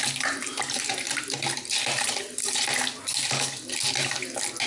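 Metal spoon stirring lime pieces, sugar and rum in a disposable plastic cup: liquid sloshing with repeated irregular clicks and scrapes of the spoon against the cup.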